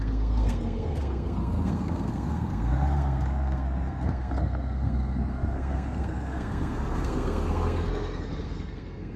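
A small hatchback car driving over the level crossing and past, with low engine hum and tyre noise that build up, stay strong through the middle and fade away near the end.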